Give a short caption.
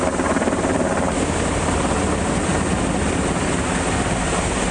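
Helicopter flying overhead: a loud, steady drone of rotor and engine.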